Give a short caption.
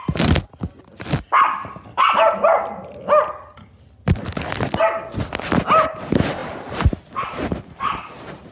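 A small dog barking in repeated bursts, with sharp knocks and thuds among the barks.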